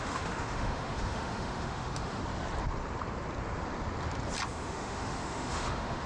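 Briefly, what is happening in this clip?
Fast-flowing river water rushing steadily, with a few sharp clicks scattered through it.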